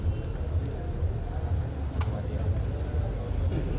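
Loud steady low rumble with faint voices under it and a single sharp click about two seconds in.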